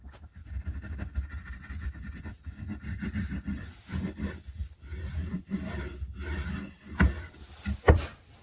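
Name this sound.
wax rubbing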